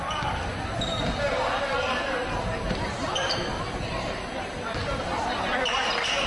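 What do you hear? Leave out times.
Basketball game in a gym: a basketball bouncing on the hardwood court and sneakers squeaking in short high chirps several times, over echoing chatter of players and spectators.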